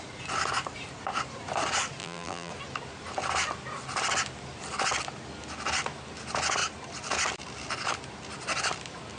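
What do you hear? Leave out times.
Cleaver slicing raw fish fillet on a thick wooden chopping block.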